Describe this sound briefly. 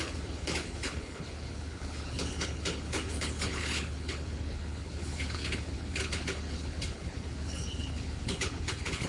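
Double-decker coach's diesel engine idling with a steady low drone as it waits at the port gate.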